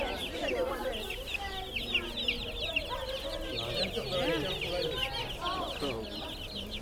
The Lambing Shed, Amners Farm, Burghfield, UK - One of the boys who works on the farm getting into the pen to begin handing out the chicks
One of the boys who works on the farm got into the pen and started handing out the chicks. This is a nice opportunity to hear how the public interact with baby farm animals and I love the tenderness and excitement of the parents and children who have come here to meet the animals.
Reading, UK, 6 May